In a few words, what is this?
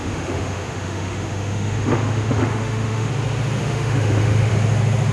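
engine rumble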